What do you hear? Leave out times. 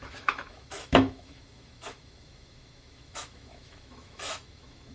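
A wine taster's mouth noises: a series of short, irregular slurps as wine is drawn into the mouth and air sucked through it.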